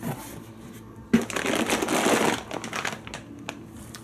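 Large plastic bag of chicken meatballs crinkling and rustling as it is lifted out of a cardboard box, a loud burst of about a second and a half starting partway in, followed by a few light knocks.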